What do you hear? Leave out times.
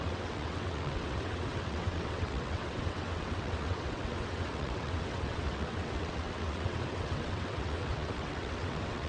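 Mountain stream pouring over small cascades and waterfalls between boulders: a loud, steady rush of water.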